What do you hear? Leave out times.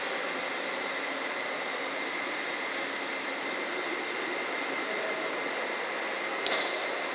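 Badminton rackets hitting a shuttlecock during a rally: a few sharp smacks that echo in the hall.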